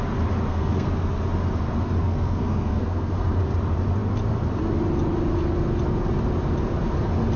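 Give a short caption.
Steady road and engine drone heard inside a moving Audi car's cabin at motorway speed.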